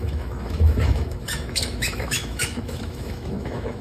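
French bulldog puppies at play: soft pattering thumps, then a quick run of about five short, high squeaks about one and a half seconds in.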